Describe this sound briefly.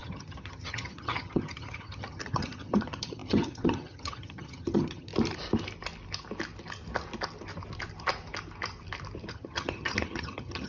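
A small dog eating raw food from a stainless steel bowl: steady chewing, licking and crunching.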